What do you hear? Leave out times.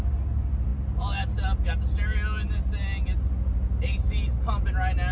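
Cabin sound of a 1993 Chevy truck's supercharged GM LT5 crate V8 cruising on the highway with a steady low drone.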